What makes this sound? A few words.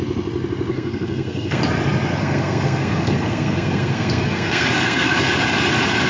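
road roller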